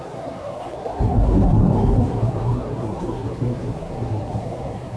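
Thunder over steady rain: a sudden deep clap a little over a second in, then a low rumble that rolls on and slowly fades.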